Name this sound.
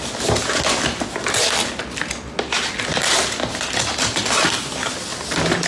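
wrapping paper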